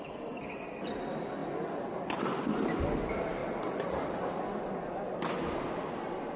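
Badminton rackets striking a shuttlecock in a rally, three or four sharp cracks a second or more apart, each ringing briefly in the hall's echo. A steady murmur of spectators' voices lies underneath.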